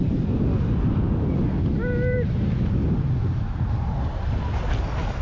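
Wind buffeting the microphone of a handlebar-mounted camera on a moving electric fat bike, a loud steady low rumble. A short, clear high tone sounds once, about two seconds in.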